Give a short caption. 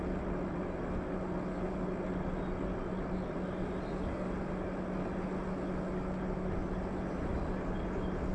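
Riding a Lyric Graffiti e-bike: a steady rush of wind and tyre noise.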